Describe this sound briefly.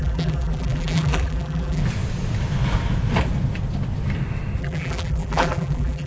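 Passenger train running along the line, heard from inside the carriage: a steady low running rumble, with scattered clicks and knocks from the wheels and running gear.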